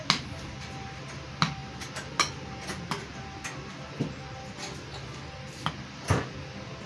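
A ball being knocked about with a cricket bat: a series of sharp, irregular knocks, about a dozen in all, the loudest about six and a half seconds in.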